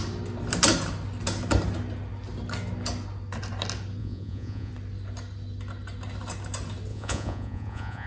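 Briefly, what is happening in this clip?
Small metal parts clicking and knocking as a grill rotisserie motor is fitted into the bracket of a steel egg-turner rack.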